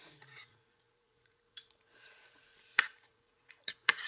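Eating sounds: soft chewing with a few sharp clicks of spoons and forks against ceramic plates, the loudest click about three seconds in.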